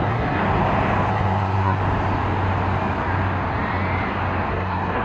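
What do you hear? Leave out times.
Jet engines of a departing twin-engine widebody airliner, a Boeing 777, climbing away: a steady roar that slowly fades as the aircraft recedes.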